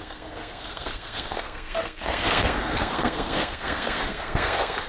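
Thin plastic packing bag rustling and crinkling faintly as it is worked up and off a boxed subwoofer, with irregular scuffs that grow busier about halfway through.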